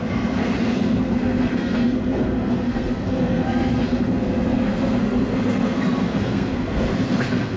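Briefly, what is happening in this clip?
Double-stack container train's well cars rolling past close by: a steady loud rumble of steel wheels on rail, with repeated clicks and clacks from the trucks.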